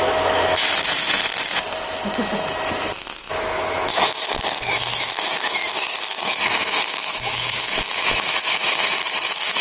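Stick (MMA) welding arc crackling as an electrode lays a bead in a V-ground steel butt joint. A short burst about half a second in, then the arc is struck again about three and a half seconds in and crackles steadily until it cuts off suddenly just before the end.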